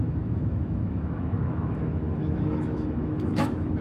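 A steady low rumble of outdoor background noise, then a single short, sharp snap near the end: a recurve bow's string released on a shot.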